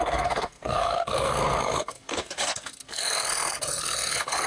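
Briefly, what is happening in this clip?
Hand file strokes rasping across a sand-cast metal carburettor scoop held in a vise, uneven strokes with short pauses.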